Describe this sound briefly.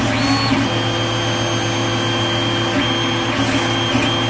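Creality Ender 3 3D printer printing with its stepper motors still undamped.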